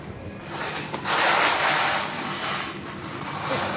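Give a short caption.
Rustling and handling noises from fitting parts of a plastic study chair by hand, with a couple of faint clicks.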